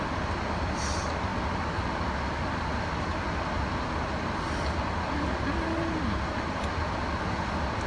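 Car air-conditioning fan blowing steadily, a dense even hiss, with the idling engine's low hum beneath it.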